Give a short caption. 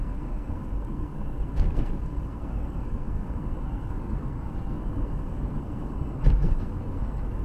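Car driving, heard from inside the cabin: a steady low rumble of tyres and engine.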